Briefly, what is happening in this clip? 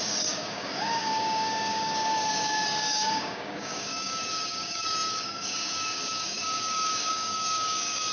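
Workshop power tool running: a steady motor whine over a hiss.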